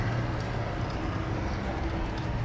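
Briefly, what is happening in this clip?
Road traffic heard from a moving bicycle: cars, motorcycles and trucks running close by.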